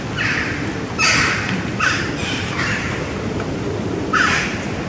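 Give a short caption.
Crow cawing: a series of short, harsh caws, about ten in all, coming in bouts of two to four over a steady low background noise.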